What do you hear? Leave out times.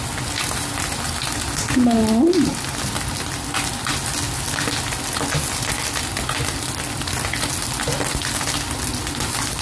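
Beltfish pieces shallow-frying in hot oil in a pan, sizzling and crackling steadily as the skin turns super crunchy, while tongs move the pieces about.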